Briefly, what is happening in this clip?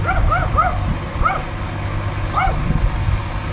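An animal yipping.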